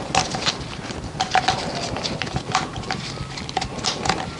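Irregular light clicks and taps of small plastic parts of a motorcycle fuel pump assembly being handled and pressed together by hand, one sharper click about four seconds in.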